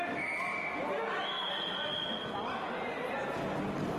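Many voices of spectators and coaches shouting and calling over one another in a large hall during a wrestling bout. Two long, high, steady tones sound in the first half.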